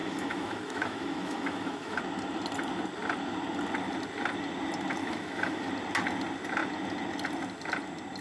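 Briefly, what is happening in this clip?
Keurig 2.0 coffee brewer mid-brew.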